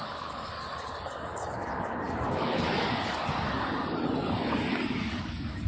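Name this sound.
freight train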